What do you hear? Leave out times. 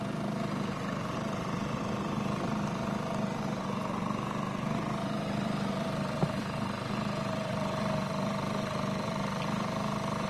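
A small boat engine running steadily at one speed, a constant mechanical hum with a few held tones and no change in pitch.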